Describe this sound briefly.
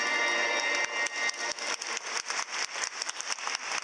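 A crowd applauding.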